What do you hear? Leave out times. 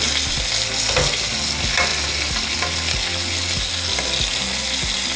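Chicken breasts sizzling in butter and oil in a frying pan, with light clicks and scrapes of a metal fork as the pieces are flipped over.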